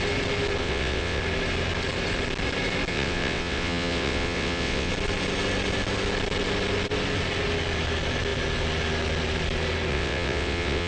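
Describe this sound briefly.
Can-Am Maverick X3 side-by-side's three-cylinder turbo engine running at a steady highway cruise, a constant drone mixed with wind and tyre noise on pavement.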